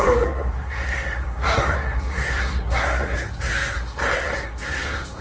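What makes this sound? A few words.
breathing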